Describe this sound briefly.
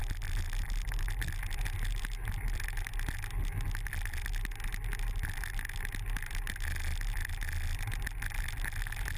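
Steady, loud wind rumble on the microphone of a bicycle-mounted camera, with tyre noise from riding a dirt road.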